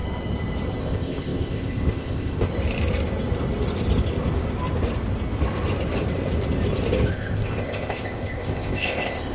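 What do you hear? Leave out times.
Articulated city tram running past close by on a curve: a steady rumble of steel wheels on the rails, with a faint high wheel squeal.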